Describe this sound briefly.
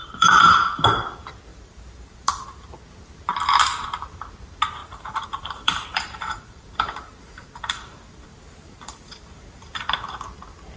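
Light metallic clicks and clinks as the bolts of a Rotax 787 engine's rotary valve cover are started by hand.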